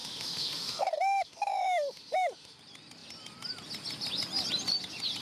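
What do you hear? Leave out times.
Spotted dove cooing.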